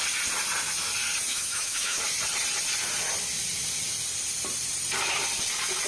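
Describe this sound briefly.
High-pressure water jet from a spray gun hissing steadily as it blasts a bare four-cylinder engine block clean after machine-shop work.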